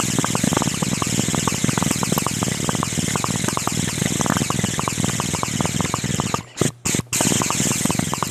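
Dense crackling over a steady hiss, like the surface noise of old film or a worn record, with many irregular sharp clicks. The sound cuts out for an instant two or three times about six and a half seconds in.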